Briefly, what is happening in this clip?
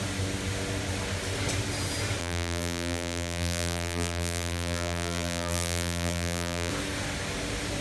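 Hard blister packing machine running.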